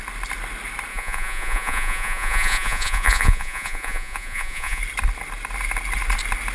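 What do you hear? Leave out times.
Mountain bike descending a dirt downhill trail, recorded on a rider-mounted action camera: wind buffeting the microphone over the noise of tyres rolling on dirt and the bike rattling, with a few sharp knocks as it hits bumps.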